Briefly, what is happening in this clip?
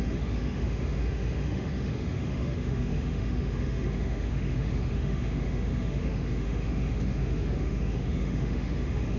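Cabin noise of an Embraer 195 airliner on approach: a steady low rumble of airflow and its GE CF34-10E turbofan engines.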